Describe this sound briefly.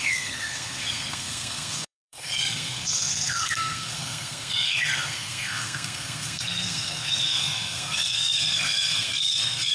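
High-pitched animal calls, many short ones sliding down in pitch, repeating throughout.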